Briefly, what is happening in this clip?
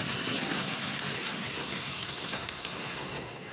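HO-scale model steam trains running on a layout: a steady hissing steam-locomotive sound over the running noise of the trains on the track.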